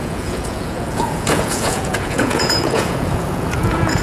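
Outdoor street noise with wind on the microphone, broken about one and a half seconds in by a sharp impact and then a short clatter of knocks: a BMX bike and rider hitting the paving stones in a crash.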